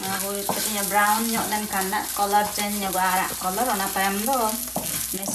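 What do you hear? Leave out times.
Lentils, chopped onion and dried red chilies sizzling in hot oil in a nonstick frying pan, stirred with a wooden spatula as the dal roasts.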